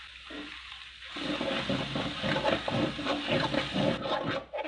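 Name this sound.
frying pan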